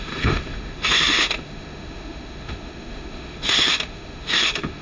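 Airsoft electric rifle firing three short full-auto bursts, each a rapid chatter of the gearbox cycling, the first about half a second long and two shorter ones near the end. They come after a single sharp knock about half a second in.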